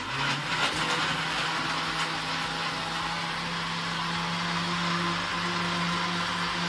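Electric countertop blender switched on just after the start, its motor running at a steady pitch as it purées peaches with water into juice.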